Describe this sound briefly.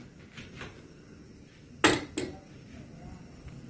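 Broth simmering in a wok of fish balls and rice noodles, with about ten sharp clinks and knocks of a utensil against the pan scattered through it.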